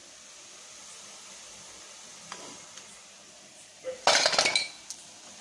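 A metal slotted ladle clinks several times against a stainless steel bowl, in a burst about three and a half seconds in, as fried cashew pakodas are tipped off it. Before that there is only a faint steady hiss.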